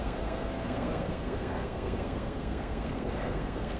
On the second floor, Neighbor's voice, Early in the morning, Chicken sounds, Zoom H6 M/S